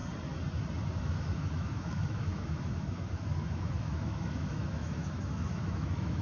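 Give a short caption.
Steady low rumble from a Boeing 737-800 during pushback, with a few faint high chirps.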